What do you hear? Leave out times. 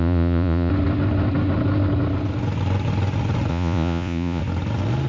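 A 1963 Ford Falcon drag car's engine running.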